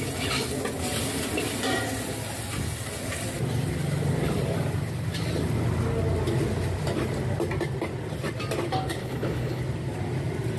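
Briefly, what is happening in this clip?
Egg and noodles sizzling in hot oil in a steel wok, with a metal spatula scraping and clinking against the wok now and then, in short clusters, over a steady low rumble.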